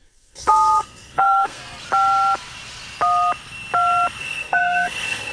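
Touch-tone phone keypad dialing seven digits: seven short two-tone beeps, about one every three-quarters of a second, over a faint phone-line hiss.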